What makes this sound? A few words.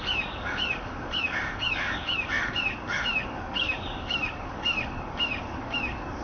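hawk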